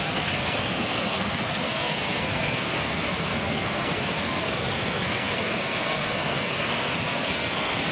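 A landslide: rock and earth pouring down a mountainside, heard as a steady rushing noise that keeps an even level, with no separate impacts standing out.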